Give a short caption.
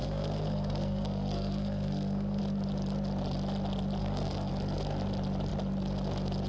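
ATV engine running at a steady throttle as the quad fords a creek.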